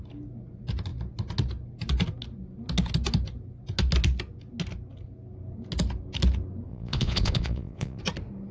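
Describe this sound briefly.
Typing on a computer keyboard: irregular runs of keystrokes separated by short pauses, as text is entered through a pinyin input method.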